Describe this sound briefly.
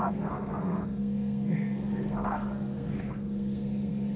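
Motorboat engine running with a steady hum, with scattered short voices.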